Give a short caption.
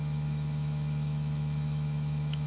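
Mini-split heat pump outdoor unit running steadily under load while heating a water tank: an even low hum with fainter higher tones above it.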